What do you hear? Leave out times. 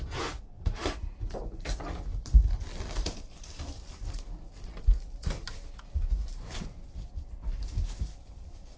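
A sealed Panini National Treasures trading-card hobby box being opened and handled by hand: irregular cardboard scraping and rustling with sharp knocks.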